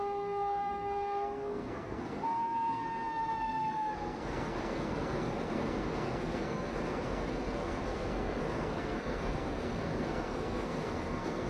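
Train horn sounding twice: a lower, chord-like blast for about two and a half seconds, then a higher blast that sags slightly in pitch. Then an electric-hauled passenger express passing at speed, a steady rumble and clatter of wheels on rail as it crosses a bridge.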